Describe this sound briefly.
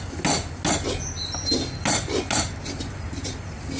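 Walnuts in the shell being cracked with a wooden pestle on a wooden cutting board: sharp knocks and shell cracks.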